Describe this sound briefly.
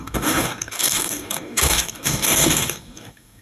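Shoebox being opened and tissue paper rustled as a trainer is lifted out.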